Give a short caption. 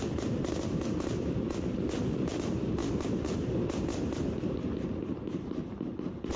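Multi-shot aerial fireworks going off in quick succession.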